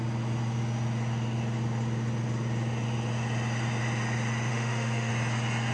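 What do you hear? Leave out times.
Carlisle CC glassworking bench torch running at its big flame, a steady roar with a low hum.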